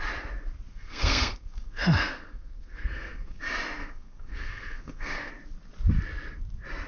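A climber's hard breathing close to the microphone, about ten loud breaths in and out in quick succession, from the effort of scrambling up steep rock. A few dull low thumps come with it, loudest about two seconds and six seconds in.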